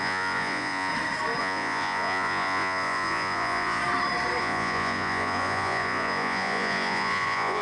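Steady outdoor amusement-ride din: a continuous background rush with a steady high-pitched hum and faint, distant voices.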